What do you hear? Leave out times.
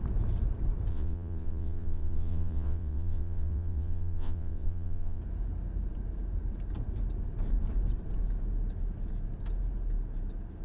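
Car driving along a road: a steady low rumble of tyre, road and engine noise, with a few light ticks and rattles.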